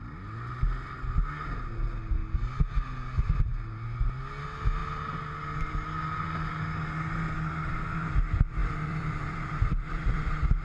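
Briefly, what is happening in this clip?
Snowmobile engine under way, heard from the rider's seat.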